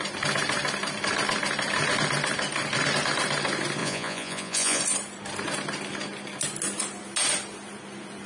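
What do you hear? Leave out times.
Sewing machine running as it stitches a seam through fabric, picking up again in several spurts.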